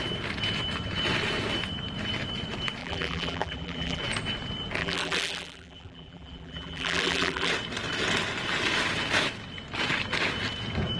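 Rustling and crinkling of large bags of dry dog food being pulled off a shelf and handled over a wire shopping cart, in repeated noisy bursts with a lull about halfway through. A steady high-pitched tone runs underneath.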